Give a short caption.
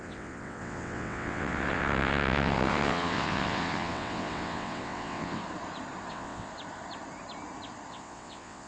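A motor vehicle drives past close by.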